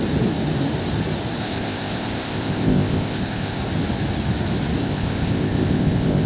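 Waterfall rushing steadily, a loud even wash of falling water. The sound cuts out for an instant twice, shortly after the start and near the end.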